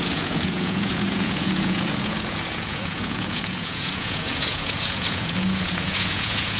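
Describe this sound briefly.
A convoy of supercars and hypercars driving on a soaking wet track.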